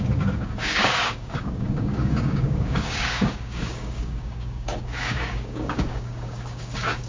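Handling noises: a few brief rustles and several small knocks and clicks. About three seconds in, a click is followed by a steady low hum.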